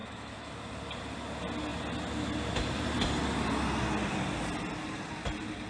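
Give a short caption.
A diesel railcar's engine running at a steady hum while the car stands. After a cut.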